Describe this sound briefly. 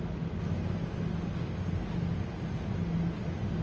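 Steady low machine hum with a constant low drone.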